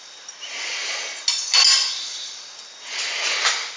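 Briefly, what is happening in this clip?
Hand socket ratchet clicking as a bolt is run in, in short spells.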